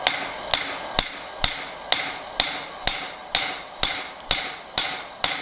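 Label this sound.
hammer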